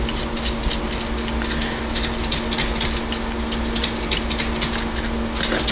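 Light, irregular crinkling and tapping as a paintbrush dabs acrylic paint onto crumpled plastic wrap over wax paper, with a steady low hum underneath.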